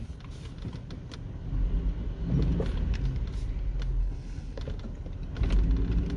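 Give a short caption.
A 2001 Ford Mustang heard from inside the cabin while driving: a steady low engine and road rumble.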